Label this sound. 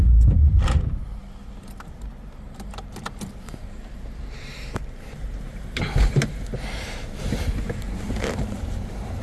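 car engine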